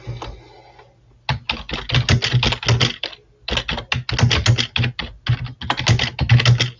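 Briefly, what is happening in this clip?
Typing on a computer keyboard.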